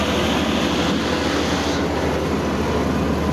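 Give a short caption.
Kubota KAR90 tracked rice combine harvester running at close range: its engine and threshing gear give a loud, steady drone. A hiss comes and goes over the drone several times.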